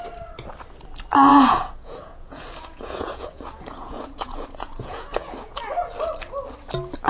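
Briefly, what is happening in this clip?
Close-up eating sounds of watery fermented rice (panta bhat) being eaten by hand: chewing, lip smacks and airy hisses of breath.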